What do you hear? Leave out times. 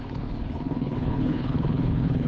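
A vehicle driving on a dirt road, its engine and wind on the microphone making a steady rumble.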